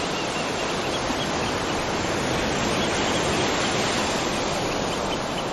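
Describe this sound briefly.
Steady rush of flowing water, with a rapid, high-pitched chirping trill over it for much of the time.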